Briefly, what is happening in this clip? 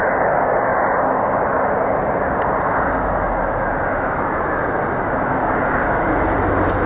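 An Airbus A350-1000 on final approach with its gear down.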